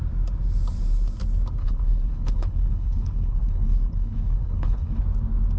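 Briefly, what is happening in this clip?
In-cabin driving noise of a 2022 Skoda Scala 1.5 TSI on a wet road: a steady low rumble from the tyres and drivetrain, with scattered light ticks throughout.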